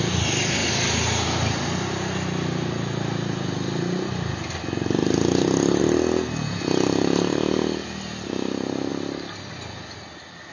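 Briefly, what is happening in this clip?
A bus engine runs as the bus passes close.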